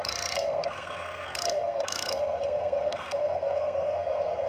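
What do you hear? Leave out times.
Electric motors and gearboxes of a Huina remote-control toy excavator whirring as it swings and works its boom and bucket. The whine stops and restarts many times, with brief gritty bursts now and then.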